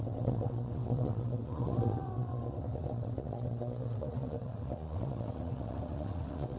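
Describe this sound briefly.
1966 Dodge A100 van engine idling steadily after a cold start, slowly warming up after standing unused for a while.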